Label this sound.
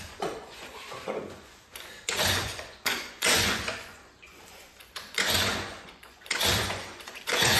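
moped engine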